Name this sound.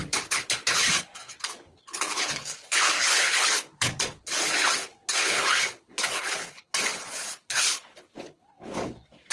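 trowel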